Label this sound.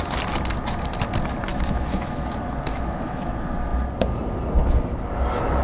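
train interior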